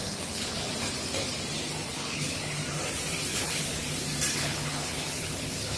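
Sliced onions sizzling steadily in hot oil in a kadhai as they fry, with a couple of short spatula scrapes against the pan.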